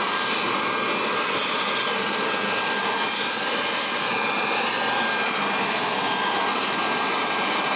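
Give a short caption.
Small electric leaf blower running steadily: a loud rush of air with a thin, steady motor whine on top, blowing leaves and dirt out of a car's engine bay.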